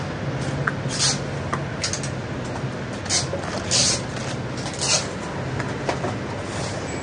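Plastic bags and bubble wrap rustling and crinkling in about five short bursts, with a few light knocks, as rubber tyres and parts are handled and lifted out of a foam-lined kit box.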